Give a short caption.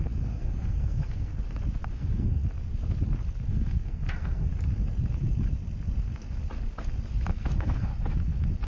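Wind rumbling on the microphone of a rider-worn camera during a mountain bike descent on a dirt trail, with the bike's frequent clatter and knocks over bumps and roots.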